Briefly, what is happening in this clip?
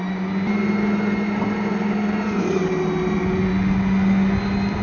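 Electric micro loader running under load: a steady electric motor hum with a whine above it, cutting out and changing pitch several times as the machine drives and works its boom. A few brief clunks come in between.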